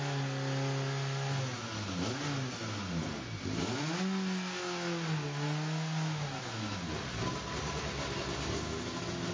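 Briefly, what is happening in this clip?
Rally car engine running at changing revs.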